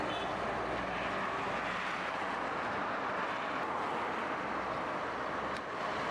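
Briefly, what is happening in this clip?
Straight-piped Scania 143 and 144 trucks with V8 engines driving past one after another, the open exhausts loud throughout.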